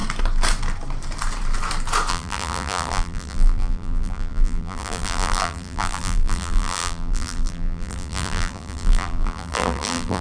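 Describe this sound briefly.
Hockey card boxes and foil packs being handled: scattered taps and clicks of cardboard, with rustling, crinkling and tearing as packs are pulled out and ripped open.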